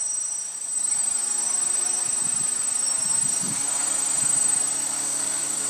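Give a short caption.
DJI 920 brushless motors of a quadcopter starting and spinning 10-inch props at idle while it sits on the ground, a steady whirring with a high whine; the pitch shifts slightly a few times. A couple of faint clicks come just before the motors start.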